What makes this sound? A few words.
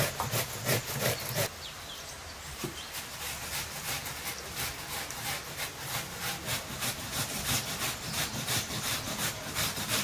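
food preparation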